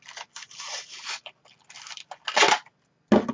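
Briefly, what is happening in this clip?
Paper tabs being run through a small sticker maker and the sticker paper handled and torn.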